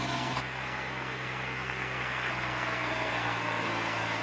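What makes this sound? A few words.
tractor engine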